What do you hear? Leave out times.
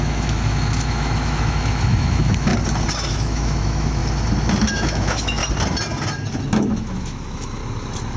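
Split-body rear-loading garbage truck's diesel engine running.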